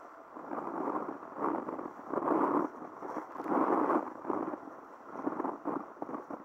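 Wind buffeting the microphone of a kitesurfer's camera in strong wind of about 25 knots, swelling and fading every second or two, mixed with the crackle of water spray and the board chattering over choppy water.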